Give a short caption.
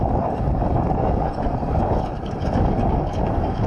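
Nissan GU Patrol's TD42 straight-six diesel engine running steadily as the 4WD drives a soft sand track, with wind rushing over the outside-mounted microphone.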